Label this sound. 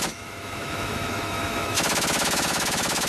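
machine gun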